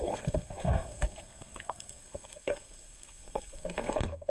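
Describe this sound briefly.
Water sloshing and gurgling around a camera in the sea as a spearfisher handles gear, with swells that come and go irregularly. Many sharp clicks and knocks are scattered through.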